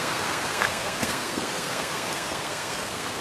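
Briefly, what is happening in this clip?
Rocky forest stream rushing over stones after a night of rain.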